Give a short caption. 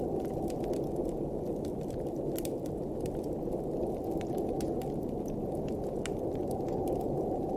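Wood fire crackling in a fireplace.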